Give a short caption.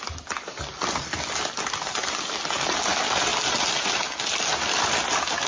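Doritos chip bag crinkling continuously as it is pulled open and tipped over a plate.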